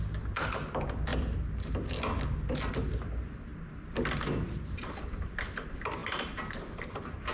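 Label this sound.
hand tools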